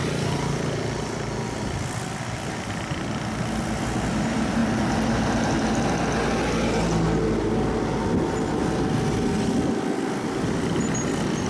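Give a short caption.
Shibaura SD4000 tractor's diesel engine running steadily as it tows a trailer loaded with timber.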